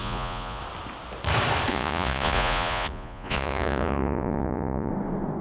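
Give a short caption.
A run of loud thuds and slams from a basketball being dunked through a rim and bouncing on a hardwood gym floor, each with a long echo in the large gym.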